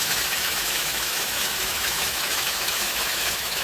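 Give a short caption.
Hailstones pelting a rooftop deck and shingle roof: a dense, steady patter of countless small ticks over a hiss.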